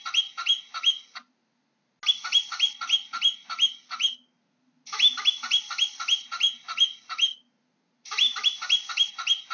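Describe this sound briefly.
A marmot calling.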